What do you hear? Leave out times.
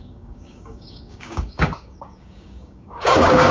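Tinned tuna cans being handled while their oil is drained: a string of sharp metallic clicks and knocks.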